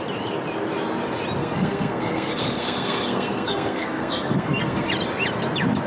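Birds calling with quick chirps and short downward-sweeping notes, thickest from about halfway through, over a steady background of distant city traffic.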